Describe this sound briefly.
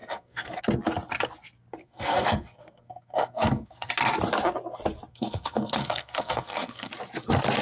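Gloved hands handling trading card packaging.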